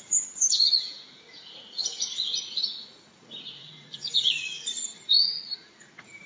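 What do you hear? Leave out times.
Small songbirds singing.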